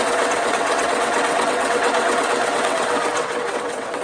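Basic domestic electric sewing machine running at a steady speed, stitching a straight seam through layered quilt fabric, with rapid repeated needle strokes over a steady motor hum.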